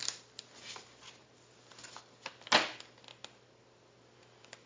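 Cardboard packaging being handled: scattered light rustles and crinkles from a stiff card and a chip box, with one louder sharp crack a little under three seconds in.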